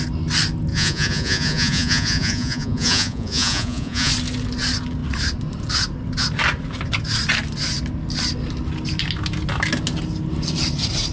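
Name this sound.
scraper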